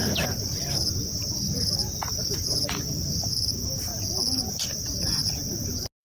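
Steady high-pitched drone of insects trilling in the vegetation, with a few quick downward bird chirps at the start and a few faint clicks. It cuts off suddenly near the end.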